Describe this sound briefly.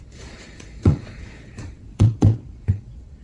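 Trading cards being handled by hand.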